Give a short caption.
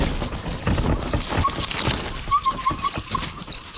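Mountainboard wheels rolling and rattling over a wet dirt trail.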